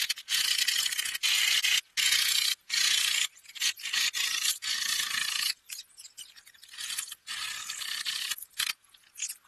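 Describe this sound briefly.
Hand saw cutting through the edge of a blue plastic drum.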